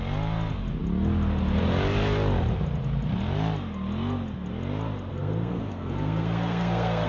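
Polaris RZR side-by-side engine revving up and down over and over as it spins its tires in the snow, with a run of quick short revs in the middle and a longer steady pull near the end.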